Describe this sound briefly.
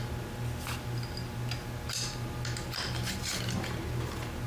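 A metal square and pencil being handled on a pine strip and a table saw top while lines are scribed.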